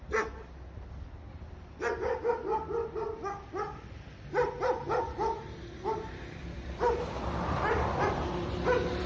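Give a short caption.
Dog barking repeatedly in short runs of sharp barks through most of the stretch.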